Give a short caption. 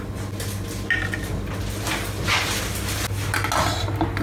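A knife clinks against a glass plate as a boiled egg is cut.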